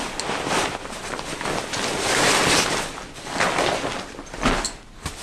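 Nylon backpack and stuff-sack fabric rustling and scraping in uneven surges as a packed sleeping bag in its stuff sack is pulled out of the pack, with a short soft thump near the end.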